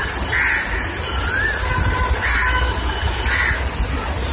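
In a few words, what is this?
crow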